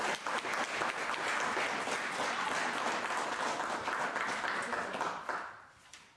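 Small audience applauding, a dense patter of many hands clapping that dies away about six seconds in.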